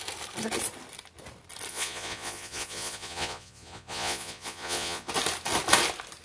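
Plastic mailer bag being cut open with scissors and torn, crinkling in irregular rustles as it is handled, loudest near the start and again about five and a half seconds in.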